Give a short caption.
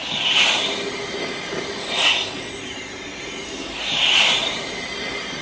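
Model beam engine running slowly.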